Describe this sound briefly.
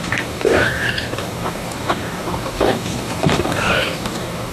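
Young kittens, about three and a half weeks old, giving a couple of faint short mews while they scramble about on a blanket, with scattered small clicks and rustles from their movement and handling.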